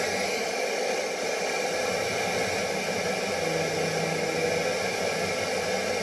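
FM radio static hissing from a Tenmiya A20 portable Bluetooth speaker while it is tuned between stations; the hiss cuts off abruptly near the end.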